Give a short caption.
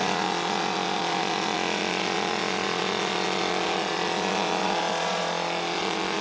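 Ford Mustang engine held at high revs through a long burnout, its rear tyres spinning on the pavement.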